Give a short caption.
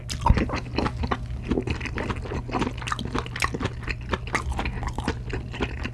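Close-miked wet chewing and lip smacking of chewy rice cakes in sauce, a steady run of small irregular clicks.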